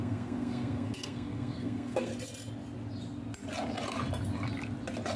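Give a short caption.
Steel ladle scraping and clinking against the inside of a pressure cooker pot while stirring pieces of mutton in oil.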